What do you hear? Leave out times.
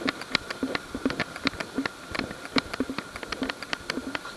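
Footsteps rustling through leaf litter and undergrowth at a walking pace, a dense run of small irregular rustles and clicks, over a faint steady high tone.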